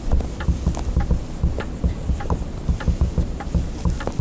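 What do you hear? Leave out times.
Fingers tapping and drumming restlessly on a bentwood chair's wooden armrest.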